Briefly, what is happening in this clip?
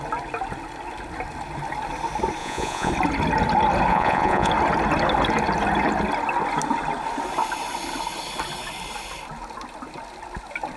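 A scuba diver breathing through a regulator underwater.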